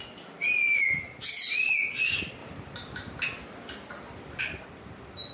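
African grey parrot calling: two loud whistled calls about half a second in, the second one wavering in pitch, followed by several short, sharp chirps.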